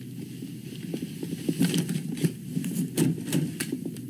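Rustling, shuffling and light knocks of belongings being handled and set down, with several small knocks in the second half.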